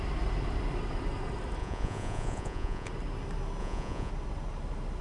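Mitsubishi Kuda 1600 cc petrol engine, fitted with a Toyota Kijang 7K carburettor, running steadily, heard from inside the cabin as a low rumble mixed with road noise.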